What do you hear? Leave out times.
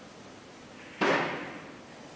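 Snooker shot on a full-size table.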